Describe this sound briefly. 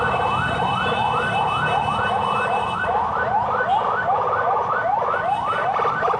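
Emergency siren yelping.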